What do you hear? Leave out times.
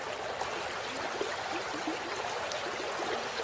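Steady noise of running water, as of a stream, with no other sound on top.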